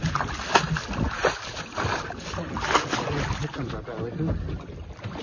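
Water lapping against a small boat's hull with wind buffeting the microphone, and a few sharp knocks about a half, one and a half and two and a half seconds in.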